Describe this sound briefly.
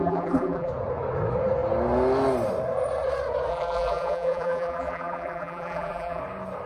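Ford Raptor pickup drifting: its engine revs rise and fall over and over while the tyres squeal and skid on the asphalt.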